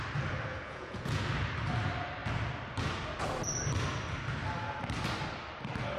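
Basketball-court sounds: sharp thuds on the gym floor every second or so, with a brief high sneaker squeak just past the middle.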